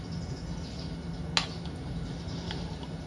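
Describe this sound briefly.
A sauce bottle being handled and tipped over a bowl.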